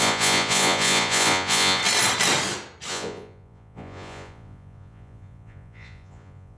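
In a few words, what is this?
impact driver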